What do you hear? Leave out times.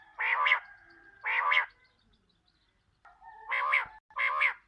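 Quail calling from a cage.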